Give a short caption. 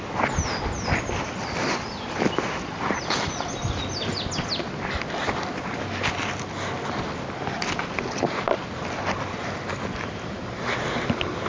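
Footsteps through grass.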